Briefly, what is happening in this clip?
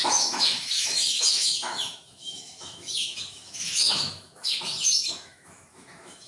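House sparrows chirping.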